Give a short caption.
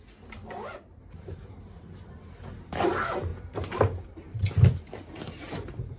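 Bags, bottles and toiletries being picked up and set down on a desk.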